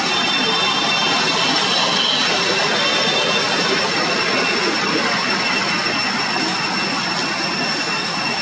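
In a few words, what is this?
ambient noise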